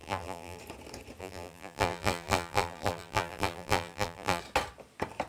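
Wooden pestle pounding roasted cumin seeds in a wooden mortar. Light, scattered taps at first, then from about two seconds in a steady run of sharp knocks, about three or four a second, stopping near the end.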